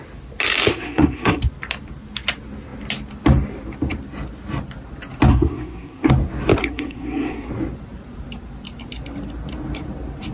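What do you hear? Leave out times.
Small metal and plastic airsoft pistol parts and a hex key clicking and clinking against each other and the desk during assembly of an AAP-01 power brake.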